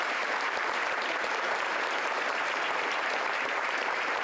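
Audience applause: a room full of people clapping steadily, without a break.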